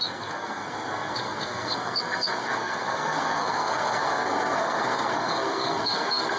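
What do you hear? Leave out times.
Mallard ducklings peeping.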